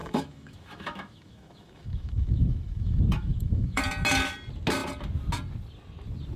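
Metal clatter from a steel cooking pot and a portable butane gas stove being moved and handled on a wooden table: scattered clicks, then a cluster of sharp ringing clanks about three and a half to four and a half seconds in, over a low rumble of handling noise.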